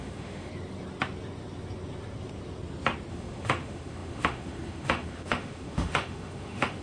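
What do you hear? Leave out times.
Large kitchen knife cutting through oranges and a pineapple and striking the cutting board.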